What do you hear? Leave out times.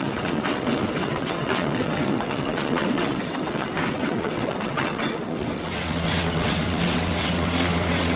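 Open coaches of a narrow-gauge train rolling past with a steady clickety-clack of wheels over rail joints.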